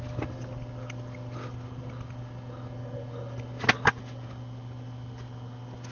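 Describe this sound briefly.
A few small sharp clicks of tools on a workbench while tiny surface-mount resistors are placed and hand-soldered.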